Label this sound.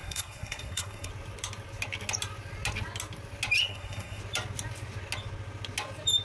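spring compressor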